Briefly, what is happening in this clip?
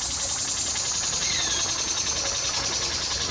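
Red-crested malkoha calling: two short, sharp rising high calls.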